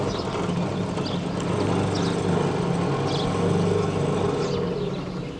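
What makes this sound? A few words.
crossing barrier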